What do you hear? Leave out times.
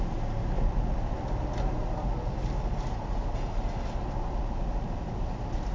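Steady low rumble of a vehicle idling, heard from inside the cabin, with a few faint short clicks.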